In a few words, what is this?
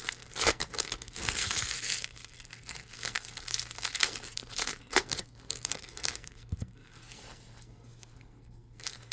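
pack wrapper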